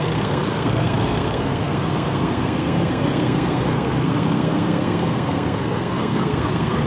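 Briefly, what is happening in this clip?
Steady street traffic noise from motor scooters, motorcycles and cars passing on the road below.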